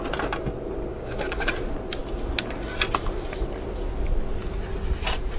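Scattered light clicks and rustles of hands handling a CD-ROM drive and its plastic power connectors and ribbon cables, over a low steady hum.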